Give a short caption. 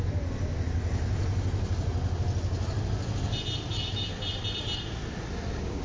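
Street traffic.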